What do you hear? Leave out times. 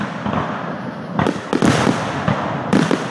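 Aerial firework shells bursting in a continuous barrage: sharp bangs in irregular succession, often several in quick clusters, with a noisy wash between them.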